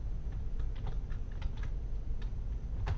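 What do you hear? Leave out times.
Sparse, irregular keystrokes and clicks on a computer keyboard.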